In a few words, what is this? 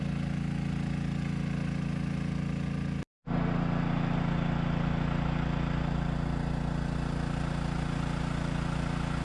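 small engine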